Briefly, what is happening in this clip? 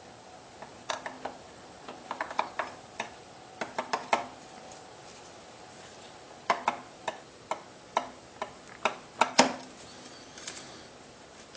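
Metal clicks, taps and clinks as a starter motor is seated onto a Honda CBR1000F Hurricane's crankcase: scattered taps in short clusters.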